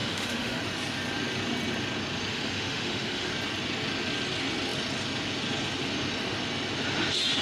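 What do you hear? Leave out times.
Construction site ambience.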